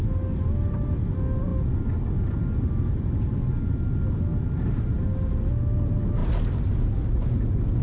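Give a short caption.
Cabin-side roar of a Boeing 787-10 landing.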